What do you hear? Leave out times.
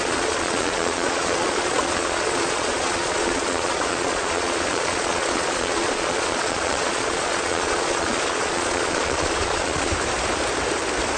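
Flowing water running steadily and evenly, with no breaks or separate splashes and little deep rumble.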